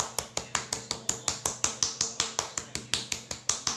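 Kitchen knife blade chopping quickly and lightly into a raw chicken breast fillet on a wooden cutting board, an even run of sharp knocks about six a second, scoring the meat. The chopping stops just before the end.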